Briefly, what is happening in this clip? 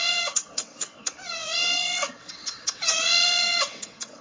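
Hungry domestic cats meowing at a basin of fish.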